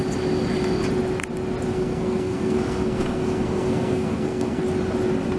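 Cabin noise inside an Airbus A321neo taxiing after landing: the engines run with a steady hum, a constant tone over a low rumble. A single sharp click sounds about a second in.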